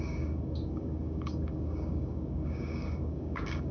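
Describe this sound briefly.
Vinegar poured from a red plastic cup into plastic egg-dye cups: soft splashing and light clicks and taps of plastic cups being handled, over a steady low hum.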